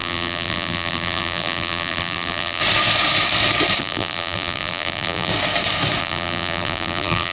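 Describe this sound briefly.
Chopped onions frying in oil in a stainless steel pot.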